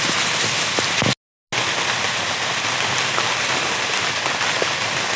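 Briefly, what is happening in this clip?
Light drizzle falling on foliage: a steady, even hiss of rain with a few faint drop ticks.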